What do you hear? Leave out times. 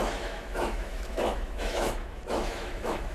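Nevada Northern 81, a 2-8-0 steam locomotive, chuffing as it works a train forward.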